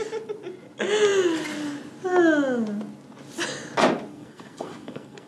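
A man and a woman laughing together, in bursts whose pitch slides downward, with a single sharp knock about four seconds in.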